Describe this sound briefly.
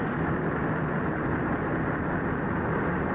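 Steady engine and machinery rumble on a ferry's vehicle deck.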